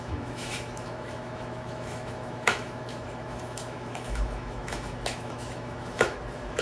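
Belgian Malinois dogs gnawing on bones: scattered sharp clicks and cracks of teeth on bone, a second or more apart, over a steady low hum.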